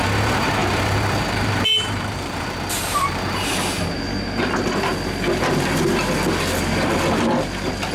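Diesel engine of a Doosan DX55W wheeled excavator running, with many short knocks and clatters of brick and stone rubble as its bucket works the pile in the second half.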